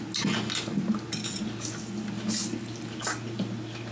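Eating rice noodles: wet slurps and mouth smacks, with a few light clicks of a fork against a plate.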